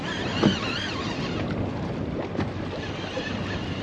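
Wind buffeting the microphone over choppy water around a small boat, with one sharp knock a little over half a second in and a fainter one a couple of seconds later.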